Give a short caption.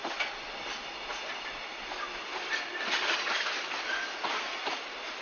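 Container flatcars of a freight train pulling out and rolling past, their wheels clacking irregularly over the rail joints, with short wheel squeals now and then.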